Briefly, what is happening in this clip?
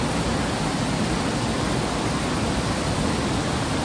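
Steady rush of water spilling over a low concrete weir into a pool.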